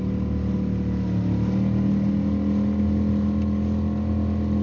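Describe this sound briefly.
Outboard motor of a small open boat running steadily under way.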